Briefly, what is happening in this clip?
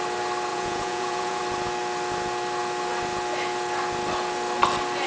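Steady electrical hum.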